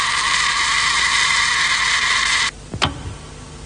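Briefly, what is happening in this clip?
Mechanism of an antique folding camera being opened.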